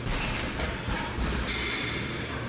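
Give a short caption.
Gloved punches and kicks landing on a hanging heavy bag.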